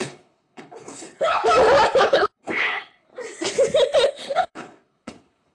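A person laughing loudly in several bursts, with a short sharp sound near the end.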